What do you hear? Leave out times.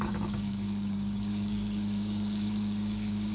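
Lamborghini Aventador's V12 revved in repeated blips, its pitch rising and falling.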